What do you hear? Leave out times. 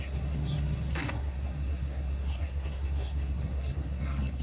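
Chickens clucking and peeping, with many short high chirps coming in quick runs, over a steady low rumble.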